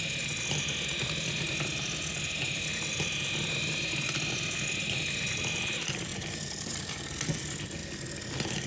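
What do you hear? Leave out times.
DF Robot Maqueen robot car's small geared drive motors whirring as it drives and turns.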